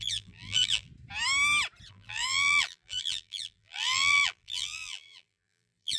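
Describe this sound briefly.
Amazon parrot squawking.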